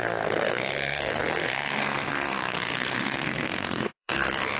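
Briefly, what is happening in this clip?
Motocross bike engines revving hard as riders pass close by, the engine notes rising and falling with the throttle and as each bike goes by. The bikes are small four-stroke dirt bikes of the Honda CRF 230 class.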